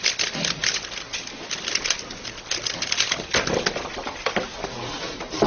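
Rubik's cube being turned rapidly by hand: a quick run of small plastic clicks and rattles, with a louder clack about three seconds in. A sharp knock on the table near the end as the solve finishes.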